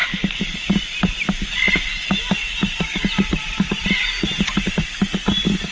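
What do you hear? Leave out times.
Macaws calling with a few harsh squawks over a faint wash of falling water.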